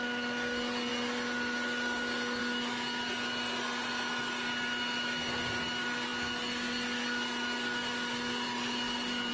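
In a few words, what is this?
vacuum cleaner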